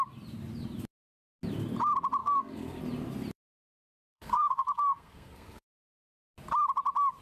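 Female zebra dove (perkutut) giving its short cooing call, a quick run of three or four notes, four times. Each call is a separate snippet with some background noise after it, cut off abruptly with silence in between.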